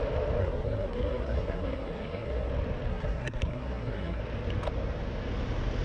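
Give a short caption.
Riding a folding bicycle in city traffic: steady wind noise on the microphone and tyre rumble.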